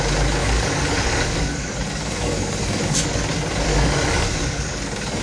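Mitsubishi Colt Diesel truck's diesel engine idling steadily, heard from inside the cab.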